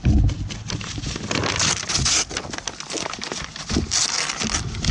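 Paper crinkling and tearing as a goat grabs a paper sign in its mouth and chews it, in two louder spells about one and a half seconds in and again near four seconds.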